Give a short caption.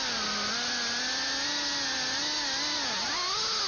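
FPV quadcopter's brushless motors and propellers whining.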